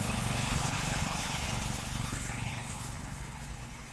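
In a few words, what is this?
lawn mower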